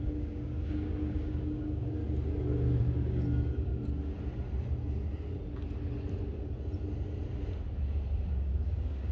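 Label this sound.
motor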